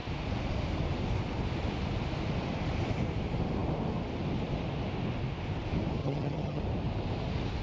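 Steady rush of wind on the microphone mixed with the churning wash of a fast-moving grey warship's bow wave.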